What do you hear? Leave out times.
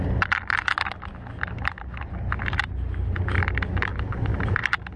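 Wind rumbling on an action camera's microphone, with frequent sharp clicks and rattles of handling noise throughout.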